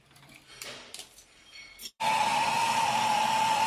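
A few faint handling clicks, then, about halfway in, a hand-held gas torch starts burning on a copper refrigeration tube. It is a loud steady hiss with a high, even whistling tone.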